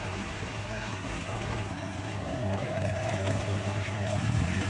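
Land Rover engine running steadily under load, with a high whine that sags and then rises again.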